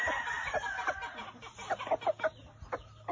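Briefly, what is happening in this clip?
Gamefowl roosters crowing again and again, about six crows over the stretch, with chickens clucking between them.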